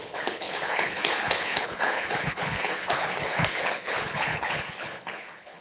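Audience applauding: many hands clapping at once, beginning just after the start and fading out near the end.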